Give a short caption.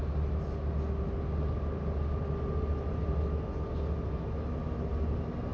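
Volvo B7TL bus's six-cylinder diesel engine running, heard from the lower saloon as a steady low rumble.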